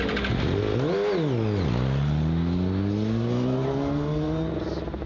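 Suzuki GSX-R1000 endurance race bike's inline-four engine pulling away from a pit stop: a quick rev rising and falling about half a second in, then the engine note climbing steadily for about three seconds as it accelerates.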